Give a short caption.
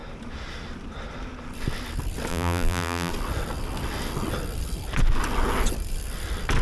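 Mountain bike being ridden over dirt.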